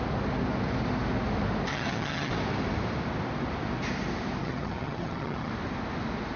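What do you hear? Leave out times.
Freight train of cement tank wagons rolling away along the track, a steady low rumble that slowly fades.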